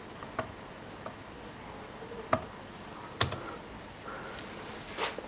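A few scattered key presses and clicks on a ThinkPad laptop keyboard, about half a dozen sharp taps with the loudest about three seconds in. A softer brushing sound follows near the end.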